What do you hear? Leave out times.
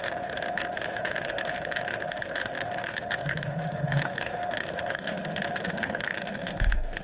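Underwater sound: a steady mechanical hum with one constant tone over a crackling hiss, with a few low knocks.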